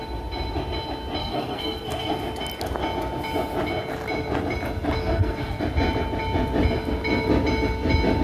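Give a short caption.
Western Maryland Scenic Railroad's 1309, a 2-6-6-2 articulated steam locomotive, working through a tunnel toward the listener, its rumble growing steadily louder as it approaches.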